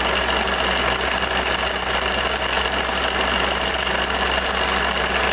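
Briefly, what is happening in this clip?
Jensen No. 5 toy steam engine running steadily, driving the model workshop's line shafts, belts and pulleys.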